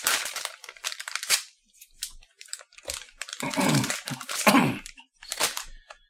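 Snack wrapper crinkling and tearing as a bonus pack of small chocolates is opened by hand, in several bursts with short pauses between them.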